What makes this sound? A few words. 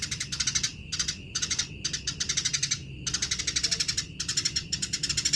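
sparrow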